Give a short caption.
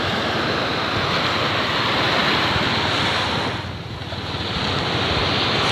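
Small surf breaking and washing up onto a sandy beach.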